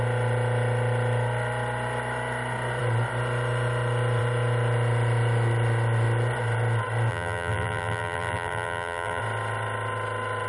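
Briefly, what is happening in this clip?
BMW R65 flat-twin motorcycle engine running on the road.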